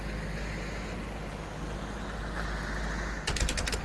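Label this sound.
ship machinery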